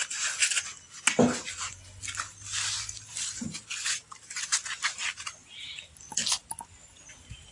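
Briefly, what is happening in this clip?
Goats scuffing and rustling on a plastic tarp and crunching grain from a metal bowl: a run of irregular crackly scrapes and crunches.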